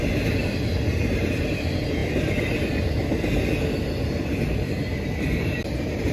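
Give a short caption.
Double-stack intermodal freight train rolling past close by: a steady rumble and clatter of the well cars' wheels on the rail.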